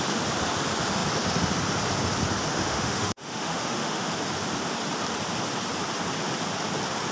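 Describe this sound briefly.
Steady rush of a rocky stream pouring over a small cascade of boulders.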